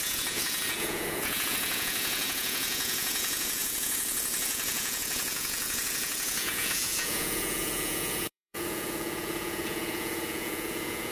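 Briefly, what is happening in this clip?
Pneumatic impact wrench hammering on the bolts of an excavator's steel track shoes, running steadily and loudly.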